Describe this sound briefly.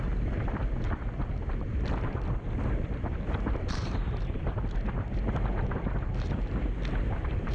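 Strong wind buffeting the action camera's microphone over the rush of water under a Starboard Isonic 117 slalom windsurf board planing fast through chop, with frequent short knocks and splashes as the board hits the waves.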